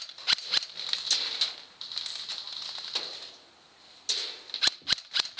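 Airsoft electric rifle (AEG) firing single shots in quick succession, sharp clicks a few a second, in a string near the start and another near the end with a pause of a couple of seconds between.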